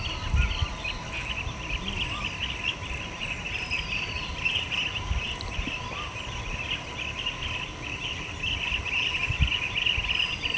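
Steady, pulsing chirr of insects, with a few short descending bird whistles now and then.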